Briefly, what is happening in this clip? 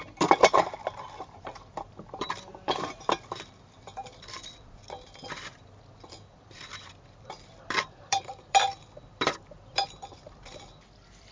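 Cooking utensils and dishes clinking and knocking: a long run of separate sharp metallic clinks and taps.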